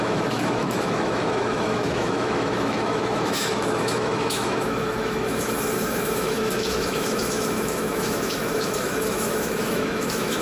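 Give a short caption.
Handheld shower head running, spraying water onto a dog in a tiled wash basin: a steady rush of water.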